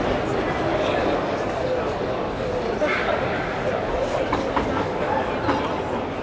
Markthalle Basel, Basel, Schweiz - alte Markthalle
Scenery in the alte Markthalle with its huge dome of 26 meters height which reflects with great echo all the noise produced by people eating & drinking, children playing and marquees preparing fresh food.
Zoom H6, MS Microphone
Basel, Switzerland, 10 February 2018, 15:00